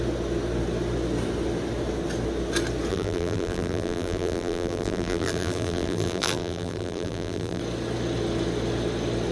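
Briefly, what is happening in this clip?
Metal spatula scraping, tapping and clinking on the frozen steel plate of a rolled ice cream machine, with scattered sharp clicks, over the machine's steady low hum.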